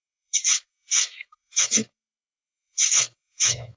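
A person sniffing: about eight short, quick sniffs in irregular groups, several in quick pairs, with silence between.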